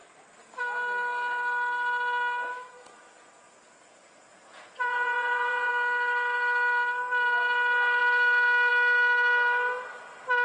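Electric locomotive air horn, a WAP7, sounded three times by an approaching express train: a blast of about two seconds, a long blast of about five seconds, then a short blast near the end. Each blast is one steady, unchanging chord.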